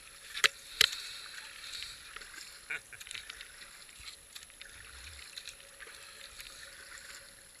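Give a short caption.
Kayak paddling on calm water: the paddle blades dipping in, splashing and dripping with each stroke.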